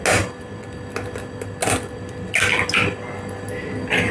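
A raw egg tapped against the rim of a glass bowl and its shell cracked open: a few sharp clicks and taps, in short groups a second or so apart.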